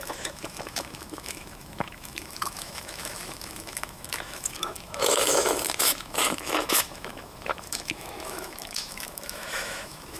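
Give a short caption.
Boiled crawfish shells cracked and peeled by gloved hands and the meat eaten, close to a clip-on microphone.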